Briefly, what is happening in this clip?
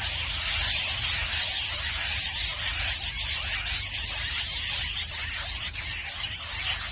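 Chorus of jungle bush quail calls.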